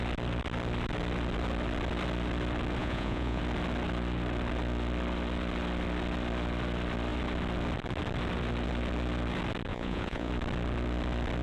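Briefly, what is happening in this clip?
Electric motors and propellers of an Eachine FPV quadcopter in flight, heard through its onboard video transmitter's audio as a loud, distorted, steady whine with a rough hiss.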